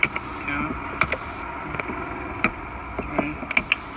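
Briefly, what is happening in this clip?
Hand-held side cutters snipping through plastic zip ties on a wiring bundle.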